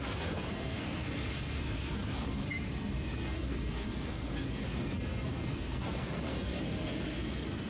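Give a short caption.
Double-stack intermodal freight train's loaded well cars rolling past: a steady, loud rumble of steel wheels on the rails.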